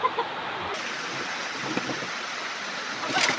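Steady rushing of floodwater, with a short sharp knock or splash about three seconds in.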